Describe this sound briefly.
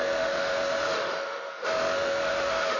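Lionel Polar Express Berkshire No. 1225 model steam locomotive's onboard sound system.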